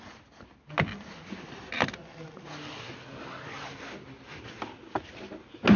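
Sharp clicks and knocks from hands handling the plastic cabin-filter housing and dashboard trim: single knocks about a second apart, then two close together near the end.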